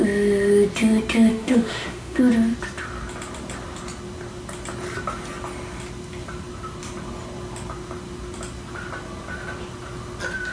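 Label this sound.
humming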